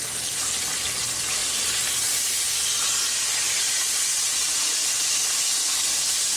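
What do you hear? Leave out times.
Grey snapper steaks sizzling steadily in hot oil in a frying pan as the fried steaks are lifted out with tongs.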